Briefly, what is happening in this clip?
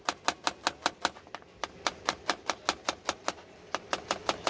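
Kitchen knife chopping vegetables on a plastic cutting board.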